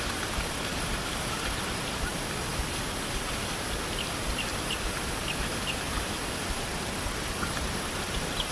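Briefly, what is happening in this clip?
Outdoor waterside ambience: a steady wash of wind and lapping water with a low rumble and frequent small gusts or splashes, and a few faint short chirps.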